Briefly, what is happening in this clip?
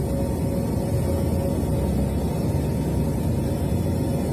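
Airliner engine noise heard from inside the cabin during the final approach to landing: a steady low rumble with a constant hum.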